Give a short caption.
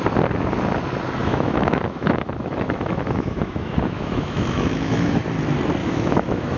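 Heavy city traffic heard from a moving motorbike taxi: a continuous mix of engine noise from motorbikes, buses and cars, with engine pitches gliding up and down as the vehicles speed up and slow.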